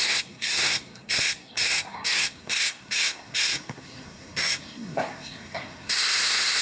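Compressed air hissing from a pneumatic tractor tyre press as its control valve is worked: a quick run of short hisses, about two or three a second, then one more, and near the end a steady hiss of over a second while the ram is driven against the tyre bead.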